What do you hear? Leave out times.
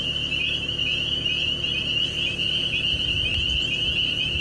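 A dense chorus of calling frogs, a steady high-pitched chorus with no break.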